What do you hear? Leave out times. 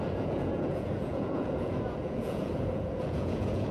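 R188 subway train running along the track, heard inside the car: a steady, loud rumble of wheels and car body.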